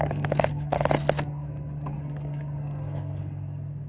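A spoon scraping and knocking diced onion and cucumber out of a plastic container in quick strokes, in two short runs within the first second and a half, then a few light ticks. A steady low hum runs underneath.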